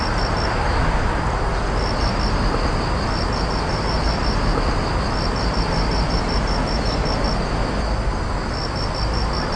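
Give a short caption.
Crickets chirping in repeated runs of quick, high pulses over a steady high insect trill, with a continuous rushing ambient hiss beneath.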